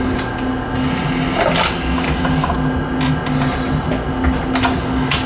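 Open CD player's disc mechanism running: a low hum that pulses steadily, with light ticking and clicking from the transport, and a louder click about two seconds in and another near the end.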